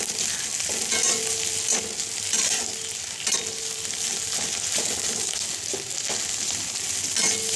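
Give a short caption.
Sliced onions and green chillies sizzling as they stir-fry in a metal kadhai, with a metal spatula scraping and knocking against the pan in frequent sharp clicks as they are tossed.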